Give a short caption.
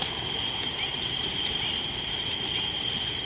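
Night insect chorus: a steady, high, continuous trill that never pauses, over a faint low hiss.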